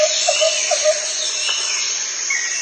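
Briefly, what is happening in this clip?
Outdoor insect chorus, a steady high buzzing.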